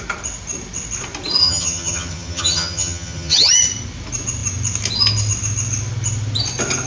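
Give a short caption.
Three-day-old canary nestlings begging with rapid, faint, high-pitched cheeps. Three much louder, sharp bird calls cut in.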